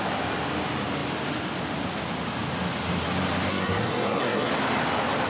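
Steady outdoor background noise: a continuous rush with a faint engine hum under it, with no distinct events.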